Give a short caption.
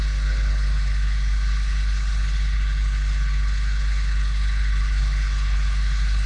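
A small motorised appliance running steadily with a low hum and a whine.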